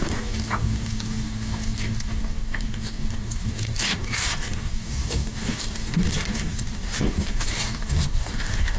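Clothing rubbing and hands handling gear close to a chest-worn microphone, over a steady low rumble and hum, with a few sharp clicks and knocks scattered through.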